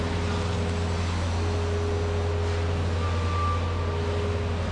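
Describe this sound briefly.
Steady low mechanical drone of running machinery, with a hum that swells and fades now and then.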